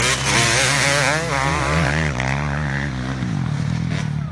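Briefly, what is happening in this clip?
Dirt bike engines revving hard as riders work through a rough trail section, the pitch rising and falling again and again with throttle changes.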